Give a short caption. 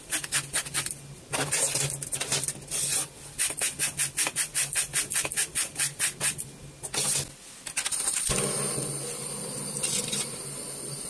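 Salt and pepper grinders being twisted over a bowl.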